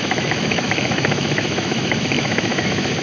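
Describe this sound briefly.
Steady hissing outdoor ambience in a forest, with a few faint clicks.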